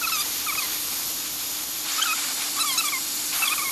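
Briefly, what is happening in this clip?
Handheld gas torch hissing steadily while its flame heats steel bicycle fork tubes. Short, high, squeaky whines recur in small clusters on top of the hiss, like an animal whimpering.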